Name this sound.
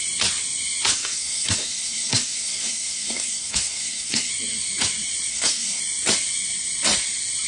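grass cutting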